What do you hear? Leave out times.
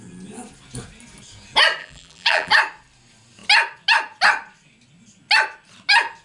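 Bedlington terrier puppy yapping in play: eleven short, high-pitched barks, one alone.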